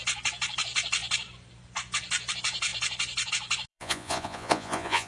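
Rapid scratching clicks, about seven a second, in two runs with a short break between them, then sparser, fainter clicks near the end.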